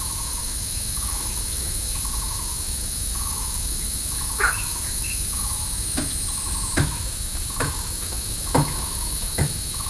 walking in the Hiking trails, Cicadas, Frogs, Sony PCM D50 + Soundman OKM II